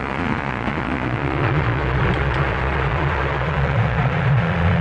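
Two-door refrigerator running with its freezer open: a steady low hum under an even hiss, with two faint ticks near the middle.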